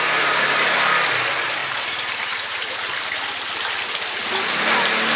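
Water splashing and pouring steadily from a decorative street fountain, with jets spouting from figurine statues into its tiered basins.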